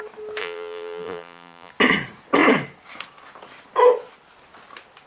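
Phone ringback tone from an outgoing mobile call, a steady single-pitch ring for about a second and a half at the start and again near the end, meaning the call is ringing and not yet answered. Between the two rings come a few loud, short coughs or throat-clearings.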